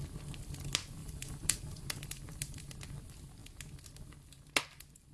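Low rumble with scattered crackles and clicks, with one louder click about four and a half seconds in, fading out.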